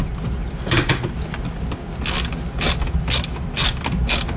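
Screwdriver ratcheting in short clicking strokes, scattered at first and then about two a second, as small T10 Torx screws are turned in to finger tight.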